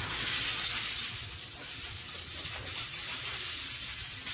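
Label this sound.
spray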